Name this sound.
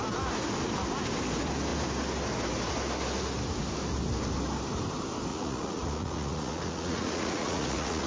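ocean surf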